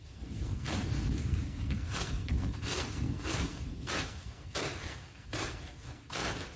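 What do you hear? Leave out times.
Long-handled hooked machete swung repeatedly through grass and weeds.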